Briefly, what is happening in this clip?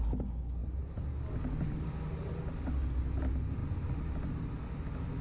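Diesel engine of an articulated DAB city bus running under way, heard from the driver's cab, its note rising and falling with the throttle.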